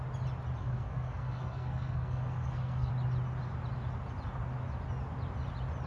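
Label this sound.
bird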